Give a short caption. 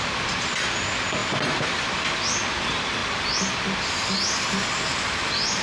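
Bird chirping.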